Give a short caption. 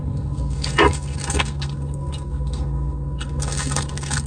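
Fingers pulling apart a crispy fried tilapia in a ceramic bowl, with scattered small crackles and clicks of skin and flesh tearing, and mouth-eating sounds.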